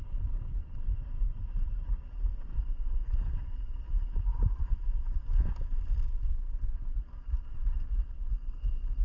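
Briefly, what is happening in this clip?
Mountain bike being ridden on a trail: a steady low rumble of wind buffeting the microphone and tyres on the ground.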